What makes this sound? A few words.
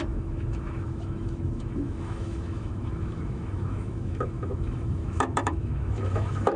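motor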